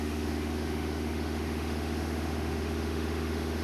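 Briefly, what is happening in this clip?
An engine runs steadily with a deep hum under the hiss of a high-pressure water jet washing oyster shell and seed off the deck.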